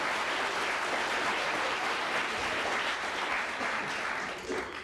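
Studio audience applause after a punchline, dying away near the end.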